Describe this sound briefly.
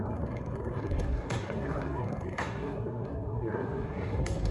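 Homemade wooden electric go-kart moving slowly: a steady whine and mechanical rattle from its electric motor and drivetrain, broken by a few sharp clicks and knocks.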